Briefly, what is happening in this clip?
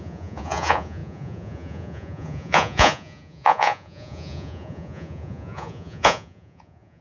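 A small claw hammer tapping a metal punch or nail set on a thin wooden scissor blade against a tabletop, to make the pivot hole. Several sharp metallic knocks come mostly in pairs.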